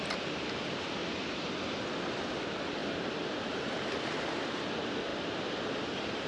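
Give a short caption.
Steady rush of water pouring through a dam spillway.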